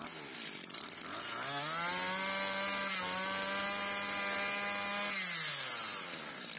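Shindaiwa S20-type 22cc two-stroke brush cutter engine idling, then revved to high speed about a second in and held there for about four seconds with a brief dip, before dropping back to idle near the end.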